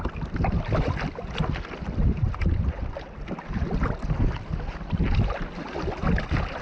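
Wind gusting on the microphone in uneven buffets, over choppy sea water splashing against the kayak.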